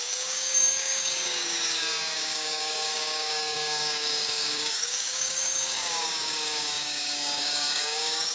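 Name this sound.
angle grinder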